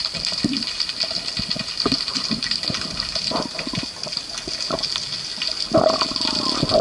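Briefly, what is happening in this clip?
Underwater ambience picked up by a diver's camera.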